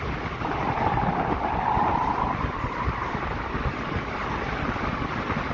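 Train running at speed through a rail tunnel, heard from the open door: a loud, steady rushing roar of wheels on rail closed in by the tunnel walls. A wavering high-pitched whine rides over it and fades out about halfway through.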